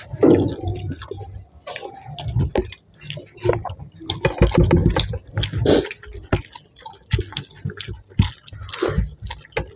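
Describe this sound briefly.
Two people eating soft khichuri with their hands: irregular chewing, lip smacks and the squish of rice worked between fingers on plates, with short clicks scattered in between.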